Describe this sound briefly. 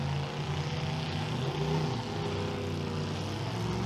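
Several demolition derby cars' engines running hard at once, revving up and down in long sweeps as the cars push against each other while locked together in a pile-up.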